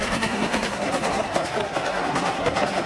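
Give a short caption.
Isle of Man Railway No. 12 Hutchinson, a narrow-gauge Beyer Peacock steam tank locomotive, working a passenger train: its exhaust beat and the carriages' wheels clattering on the rails grow louder as it approaches.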